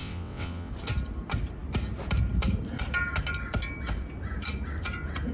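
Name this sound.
shovel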